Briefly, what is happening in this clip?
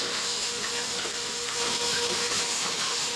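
DEL Model ILPS intermittent lid plugging machine running: a steady, loud hiss with light clattering and a steady hum underneath.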